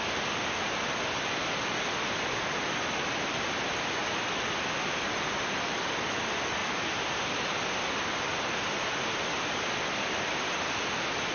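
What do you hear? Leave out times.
Steady rush of airflow over a wing-mounted camera's microphone in flight, an even roar with no distinct engine note standing out.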